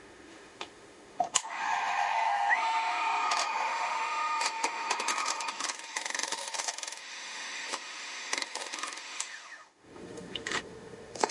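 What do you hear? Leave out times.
Electric hand mixer whipping cream and condensed milk in a glass bowl. Its motor whine rises as it spins up.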